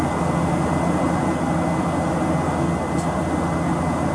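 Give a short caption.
Steady cabin noise of a Boeing 737-700 in flight, heard at a window seat beside its CFM56-7B jet engine: an even rushing roar with a deep hum underneath and a thin, steady high tone.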